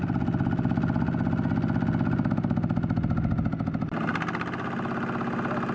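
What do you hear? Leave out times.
Single-cylinder diesel engine of a Kubota RT155 walking tractor running steadily under load as it tries to drag its loaded trailer out of the mud.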